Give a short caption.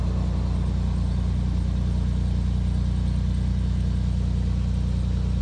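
2001 Toyota Tacoma engine idling steadily, heard up close from beneath the truck, running on a freshly replaced fuel filter while the fuel line connections are checked for leaks.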